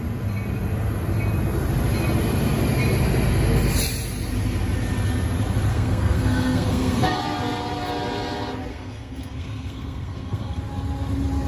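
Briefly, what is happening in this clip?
Freight train's diesel locomotives sounding the horn for a grade crossing as they approach and pass.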